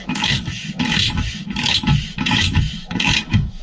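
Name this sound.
torque wrench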